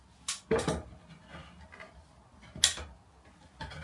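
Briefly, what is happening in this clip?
Wooden stretcher being worked into the holes in a stool's turned legs.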